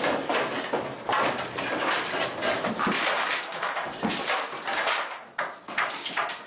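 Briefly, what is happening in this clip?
Interior demolition racket: a dense, continuous jumble of knocks, bangs and scraping from hand tools hammering and prying out walls, with debris falling.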